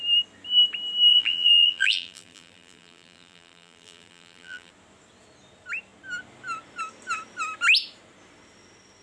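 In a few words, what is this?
songbird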